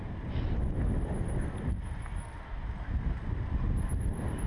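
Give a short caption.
Wind buffeting a bike-mounted camera's microphone, mixed with the rumble of mountain-bike tyres rolling over cobblestones.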